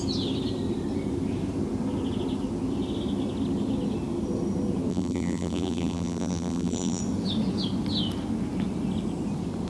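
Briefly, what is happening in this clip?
Small birds singing and chirping in short, scattered phrases over a steady low background rumble.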